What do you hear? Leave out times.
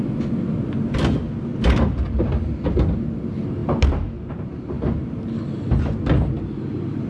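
Repeated clanks and knocks of an aluminium racing seat and its mounting bracket being shifted and fitted inside a stripped race car's metal cabin, over a steady low hum.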